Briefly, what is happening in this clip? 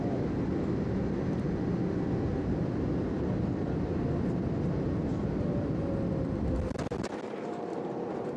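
Cabin noise of a Boeing 787-9 on final approach: a loud, steady rush of engine and airflow.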